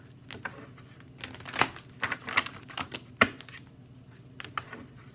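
Oracle card deck being shuffled by hand: cards slapping and sliding against one another in short bursts, with one sharp tap of the deck on the table about three seconds in.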